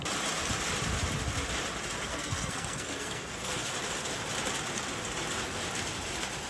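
Steady rain falling, an even hiss that comes in abruptly under half a second in and holds steady.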